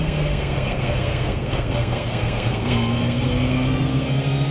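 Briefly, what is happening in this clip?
VW Fun Cup race car's engine heard from inside the cockpit at racing speed, revving up through the gears: its pitch climbs, drops back at each upshift and climbs again.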